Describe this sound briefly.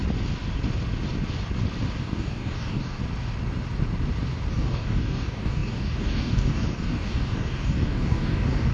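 Wind buffeting the microphone on a motorcycle at steady cruising speed, over the running of a 2018 Triumph Bonneville T120's 1200 cc parallel-twin engine.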